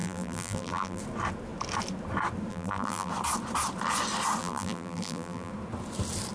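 Short scraping strokes of a metal spatula and gloved fingers working leather filler into the scuffed leather toe of a shoe, about two strokes a second, dying away about five seconds in.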